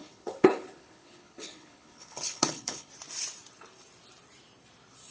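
Steel ladle clinking and scraping against a stainless steel bowl as cooked jackfruit curry is stirred. There are two sharp clinks about two seconds apart, the first the loudest, with softer clatter around the second.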